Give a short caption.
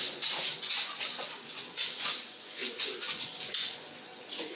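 A pit bull puppy and a large black dog playing tug-of-war over a toy: quick scuffling and scrabbling of paws on a hardwood floor, with a few short whiny dog vocalisations.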